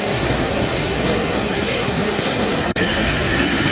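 A fast river rushing steadily. After a sudden cut about three seconds in, samosas sizzle in a wok of hot oil.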